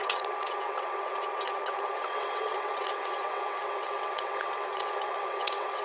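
Scattered light clicks and taps of metal hand tools on the car's front suspension, over a steady thin hum. The sharpest click comes about five seconds in.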